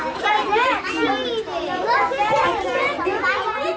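Many kindergarten children talking at once, their voices overlapping into steady classroom chatter.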